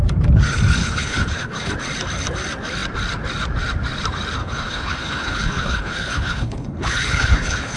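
Spinning fishing reel being cranked: a steady gear whine with regular clicks, stopping briefly about six and a half seconds in and again near the end.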